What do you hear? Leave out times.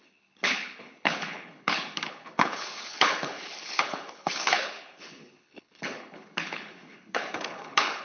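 Hockey snap shots with an Easton Synergy EQ50 stick off a plastic shooting board: repeated clacks of the blade and puck on the board.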